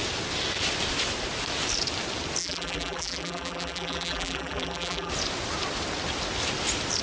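Outdoor forest ambience: a steady hiss with short, high chirps that slide downward in pitch, every second or so.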